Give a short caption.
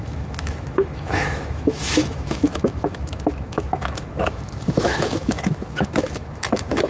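A gloved hand rubbing and handling a mud-caked box on dry fallen leaves: irregular small clicks, taps, scrapes and leaf crackling.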